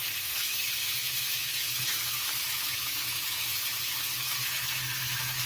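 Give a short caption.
Raw squid pieces sizzling as they hit a hot oiled frying pan.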